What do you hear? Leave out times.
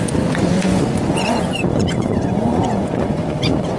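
Pickup truck engine running as the truck drives up and stops close by, with scattered clicks and crunches from people moving on rocky ground.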